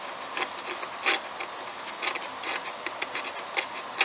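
Single-edge razor blade scraping the old finish on oak wood in a series of short, irregular strokes, flattening out drips and runs in the finish.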